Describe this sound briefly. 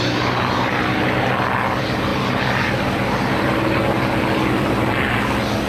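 Hawker Hurricane's Rolls-Royce Merlin V12 running at takeoff power, heard from inside the cockpit as a loud, steady drone through the takeoff roll and climb-out.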